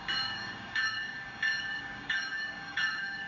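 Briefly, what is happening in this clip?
Stadler GTW diesel light-rail car approaching a station.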